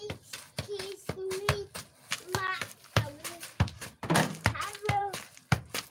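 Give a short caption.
A toddler's high-pitched babbling and wordless vocalising, in short calls throughout, with frequent short knocks and thumps mixed in.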